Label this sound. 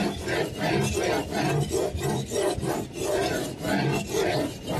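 knife sharpener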